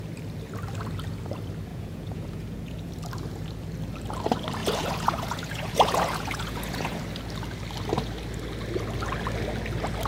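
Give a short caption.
Small lake waves lapping faintly against shoreline rocks.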